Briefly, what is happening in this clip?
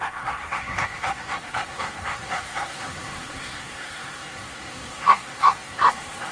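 A dog barking over and over.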